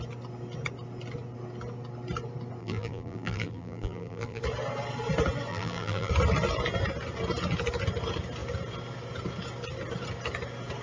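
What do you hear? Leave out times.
Electric hand mixer running steadily, its beaters working flour into stiff cookie dough, with scattered clicks and knocks as the beaters hit the plastic bowl.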